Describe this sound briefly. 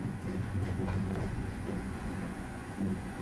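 Skyrail gondola, a car hung from a suspended monorail-style track, running along its elevated track: a steady low hum with rumbling and a few sharp clicks, heard from inside the car.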